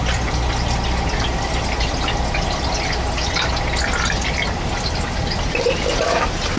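Green 50-50 antifreeze pouring from a plastic drain pan into a radiator filling funnel: a steady trickle and splash of liquid, louder for a moment near the end.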